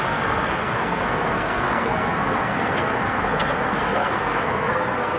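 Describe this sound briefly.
Steady outdoor city background noise, a continuous even rush like distant traffic.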